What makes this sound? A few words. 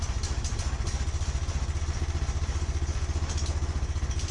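sawmill engine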